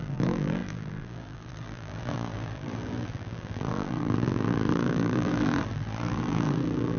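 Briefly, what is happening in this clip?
Enduro dirt bike engines revving as several bikes ride past one after another, the engine pitch rising and falling with the throttle.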